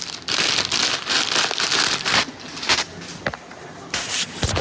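Rustling, crinkling handling noise right against the microphone, with a few sharp clicks in the second half.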